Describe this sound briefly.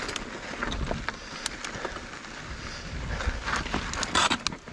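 A 29-inch full-suspension mountain bike ridden along a dirt trail.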